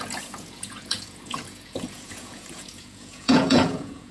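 Wooden spatula stirring raw chicken necks and gizzards in a little water in an enamel pot, making faint wet sounds and small clicks. Near the end come two loud knocks close together as the spatula strikes the pot.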